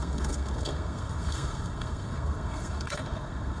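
Steel electrical enclosure covers being unlatched and swung open: small metallic rattles and clicks, with one sharp metal click about three seconds in, over a steady low hum.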